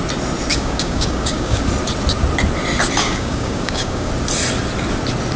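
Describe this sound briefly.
Soft scratching and rubbing on carpet with scattered small clicks, as a tiny puppy scrambles about and is handled on the rug.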